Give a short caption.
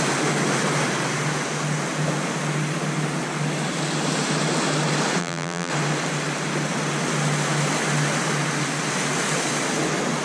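Small waves breaking and washing up a sandy beach.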